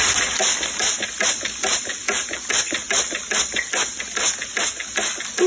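Hand-pumped water spray bottle squirting over and over, short hissing spritzes about two and a half a second. Near the end comes a short call that rises and falls.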